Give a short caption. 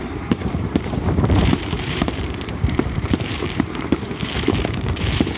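Fireworks display.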